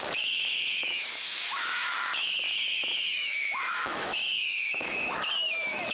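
Fireworks going off at close range: a series of shrill whistles, each about a second long and falling slightly in pitch, with shorter gliding whistles, sharp bangs between them, and the hiss and crackle of spark fountains underneath.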